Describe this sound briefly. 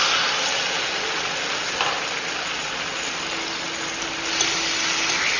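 Chicken breast fillets sizzling in hot oil in a nonstick frying pan.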